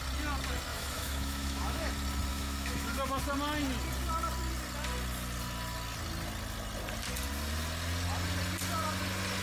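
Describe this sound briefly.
Land Rover Defender's engine running steadily close by.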